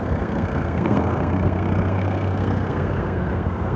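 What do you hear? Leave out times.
Steady wind rush and road noise from riding along a paved road, over a low engine drone.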